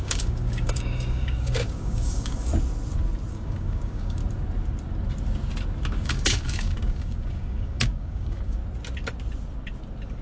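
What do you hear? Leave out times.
Steady low rumble of a car driving on city streets, heard from inside the cabin. There are two sharp clicks.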